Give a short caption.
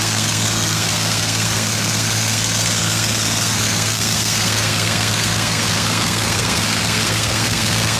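Aircraft piston engines running steadily on test trailers with propellers spinning: a loud, even drone with a deep steady hum under a hissing rush of propeller wash.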